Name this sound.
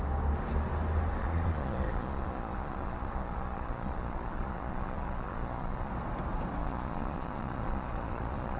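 background noise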